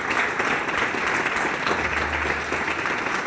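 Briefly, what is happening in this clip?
Audience applauding: many people clapping steadily and continuously.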